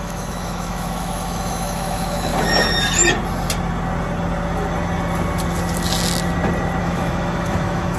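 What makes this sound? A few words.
cotton picker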